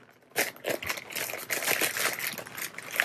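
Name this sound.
plastic bag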